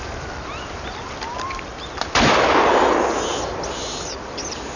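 A single shotgun blast about two seconds in, with a long echoing tail that dies away over a couple of seconds.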